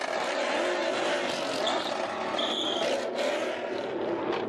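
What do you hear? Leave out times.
Ford Mustang engines revving hard through loud exhausts, pitch rising and falling, with many sharp exhaust pops and bangs.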